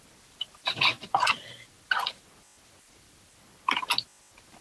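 Plastic tablespoon stirring sticky glitter-glue slime in a plastic tub: faint clicks and scrapes of the spoon against the tub and the goo, in a few short clusters.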